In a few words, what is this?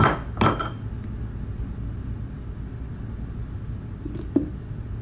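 squeeze bottle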